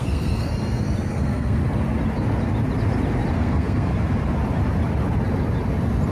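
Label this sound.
drone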